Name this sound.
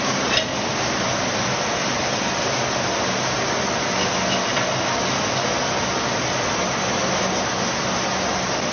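hiss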